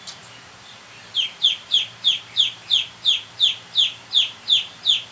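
A young chick held in the hand peeping loudly in distress: a steady run of short, falling peeps, about three a second, starting a little over half a second in. A faint click of handling comes just at the start.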